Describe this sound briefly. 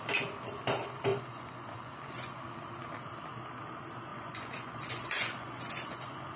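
Metal utensils clinking against a metal cooking pot.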